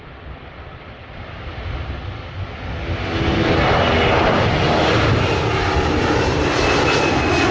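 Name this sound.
jet engine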